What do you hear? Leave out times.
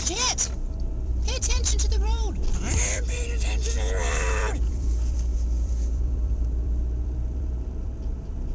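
Car engine and road rumble heard from inside the cabin, a steady low drone while the car is being driven.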